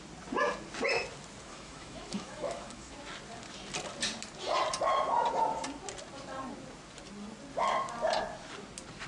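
A dog barking in short separate barks, a few near the start, a longer call in the middle and two more near the end, with a few sharp clicks between them.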